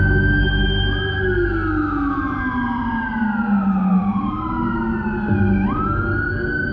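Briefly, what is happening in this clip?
A wailing siren, or several out of step. Each wail rises quickly, holds its pitch.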